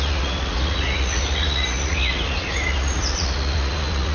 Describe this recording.
screams and other voices of peacocks, birds, wind through tree crowns ... sonic research of peacock voices at their double caging site - island as first, metallic pavilion as second